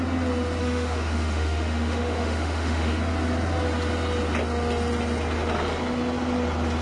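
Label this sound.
excavator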